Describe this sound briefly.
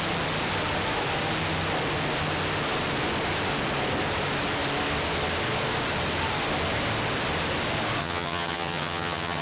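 Steady rushing noise of wind and a two-stroke O.S. Max .25 LA glow engine running in flight, picked up by a camera mounted on the plane, with faint engine tones that shift a little in pitch.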